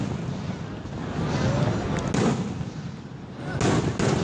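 Aerial fireworks shells bursting with sharp bangs: one at the start, another about two and a half seconds in, and two in quick succession near the end.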